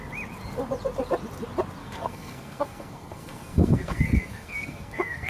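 Chickens clucking and scratching in their run, with short high chirps in the second half and a brief louder low burst about four seconds in.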